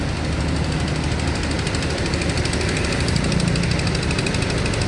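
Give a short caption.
A boat engine running steadily under power, with a fast, even knocking chug.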